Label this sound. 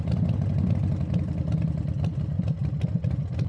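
engine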